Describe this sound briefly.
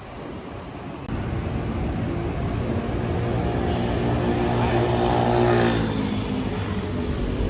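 City street traffic, with one vehicle's engine rising in pitch as it accelerates past.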